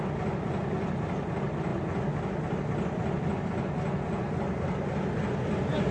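Fishing boat's engine running steadily, a continuous low drone mixed with a rush of wind and water.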